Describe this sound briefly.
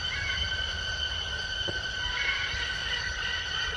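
Steady, high-pitched drone of forest insects.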